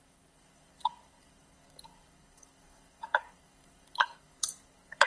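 A few faint, scattered clicks from a computer mouse and keyboard, about half a dozen at irregular intervals, as code is edited.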